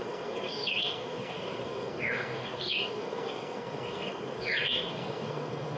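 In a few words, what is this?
animal call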